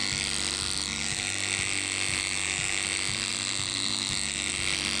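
Oster 3000i cordless pet clipper with a snap-on comb running steadily as it cuts through a miniature poodle's coat behind the ear and down toward the shoulder.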